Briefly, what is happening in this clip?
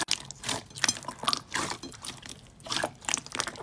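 Hands pressing and squeezing clear slime.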